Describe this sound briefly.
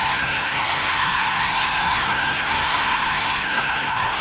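Samurai 40cc two-stroke pit-bike engine being started.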